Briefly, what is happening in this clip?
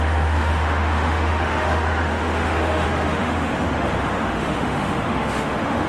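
Continuous, loud road traffic noise around an airport.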